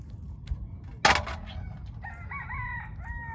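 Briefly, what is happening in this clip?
A rooster crowing.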